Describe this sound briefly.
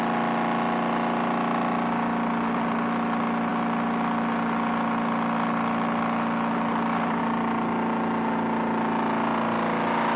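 Honda Valkyrie's flat-six engine running steadily through Cobra six-into-six exhaust pipes while the motorcycle is ridden.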